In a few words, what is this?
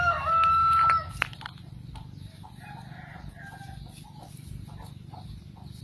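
rooster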